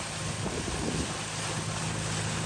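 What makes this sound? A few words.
motorboat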